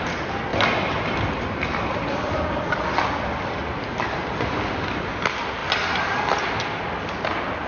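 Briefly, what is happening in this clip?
Ice hockey play on an indoor rink: sharp clacks of sticks and puck.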